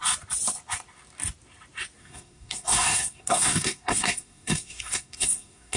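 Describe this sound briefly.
A paper napkin rubbing and dabbing over a glued paper page to wipe off excess glue.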